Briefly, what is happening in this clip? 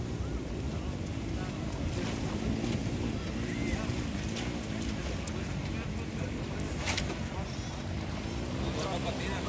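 Off-road pickup engines running and revving as a pickup truck fords a shallow river, with water sloshing.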